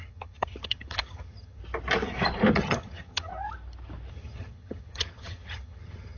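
Rear side door of a 1989 GMC Suburban being opened by its chrome handle, with a latch clunk about two and a half seconds in that is the loudest sound. Small scattered clicks come before and after it over a low steady hum.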